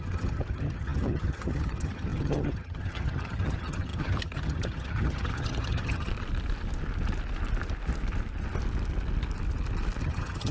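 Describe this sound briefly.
Wind buffeting the camera microphone over the rolling noise of mountain bike tyres on a dirt trail during a fast descent. Scattered clicks and rattles come from the bike and gravel.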